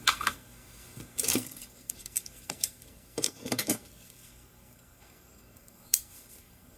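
A handful of short, sharp plastic clicks and taps from a mouse's small switch circuit board being handled and worked on while its click switches are removed, bunched in the first half with one last tap near the end, over a low steady hum.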